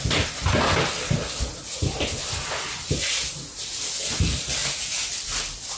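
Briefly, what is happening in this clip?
Soft, intermittent crinkling and rustling of a thin plastic strip being twisted into a cord by hand, with a few faint clicks.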